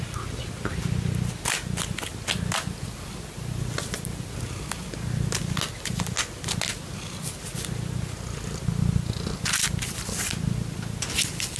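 A cat purring low and steadily, with faint, sharp crinkles of a crumpled fudge wrapper scattered through as it is dangled and batted by the cat's paws.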